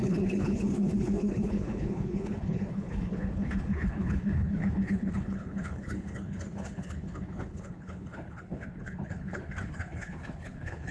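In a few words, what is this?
train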